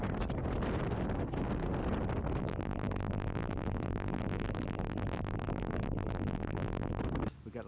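Bass boat running fast on a lake: a steady, loud rush of wind on the microphone, mixed with the boat's engine and hull noise. It cuts off suddenly near the end.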